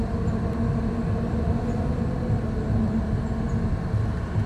This recording was performed on the traditional lands of the Anishinaabe and Haudenosaunee people.
Recorded on iPhone.
I sat on the grass on Lake Ontario and laid my phone there too. I heard the sound of crickets, the sound of waves. I think there was some sort of foghorn or siren in the distance, probably from the other side of the lake. I walk along this park quite a bit, but I usually tune out with earphones as I walk. There are many people who run or bike along the path as well. It was refreshing to take the earphones out and hear what I have been surrounded by.